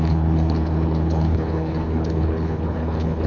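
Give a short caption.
Cessna 172's piston engine and propeller running steadily during take-off and climb-out, a loud, even drone heard from inside the cockpit.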